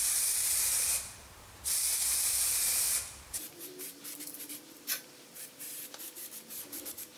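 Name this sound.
spray paint can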